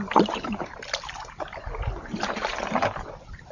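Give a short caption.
Shallow muddy water sloshing and splashing irregularly as a person wades and gropes through it by hand.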